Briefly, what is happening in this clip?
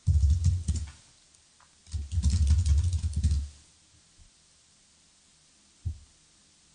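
Typing on a computer keyboard in three quick bursts, each a run of key clicks with dull low thumps.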